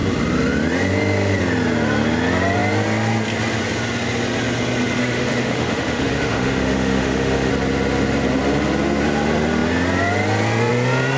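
Sport motorcycle engine accelerating through the gears: the pitch climbs and falls back at each shift, holds steady for several seconds at cruising revs, then climbs again with a sharp drop at a gear change near the end.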